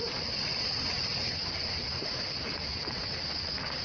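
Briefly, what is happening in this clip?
Steady, high-pitched chorus of insects.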